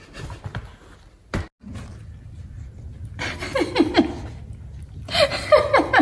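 A person giggling in two short runs of quick laughs, about three and five seconds in, after a few light taps and a single knock near the start.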